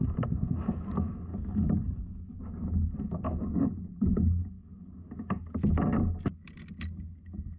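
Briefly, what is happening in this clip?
Plastic sit-on-top fishing kayak (Ocean Kayak Prowler 13) on the water: a steady low rumble of water against the hull, with many sharp knocks and clatters from the paddle and gear against the hull.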